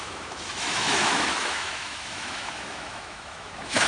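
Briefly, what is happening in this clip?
Small sea waves washing up onto a sandy shore.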